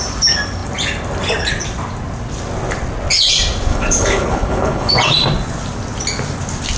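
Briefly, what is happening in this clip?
Lovebirds calling in short, shrill chirps and squawks, scattered irregularly with a few louder calls, over the faint hiss of a garden hose spraying water onto a metal cage tray.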